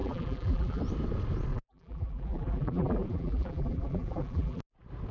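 Wind buffeting the camera's microphone outdoors, a loud, steady rumble. It cuts off abruptly twice where the footage is edited.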